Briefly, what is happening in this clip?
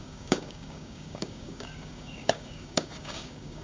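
About eight sharp knocks or clicks at uneven intervals over a steady background noise.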